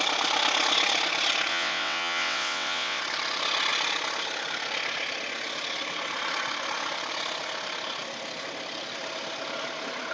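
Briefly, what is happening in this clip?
Diesel-electric locomotive CC 203 running as it hauls a passenger train past, with the rumble of the carriages following behind.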